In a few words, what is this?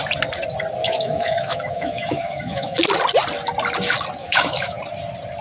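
water splashing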